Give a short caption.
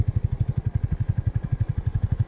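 Motorcycle engine running steadily while riding along.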